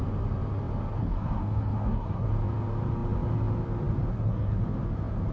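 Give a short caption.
Steady road and engine noise inside a moving car's cabin: a continuous low rumble of tyres and engine at cruising speed.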